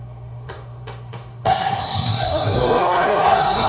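A few soft knocks, then an indoor basketball game starts abruptly about one and a half seconds in: ball bouncing on a hardwood court and echoing voices in a large gym.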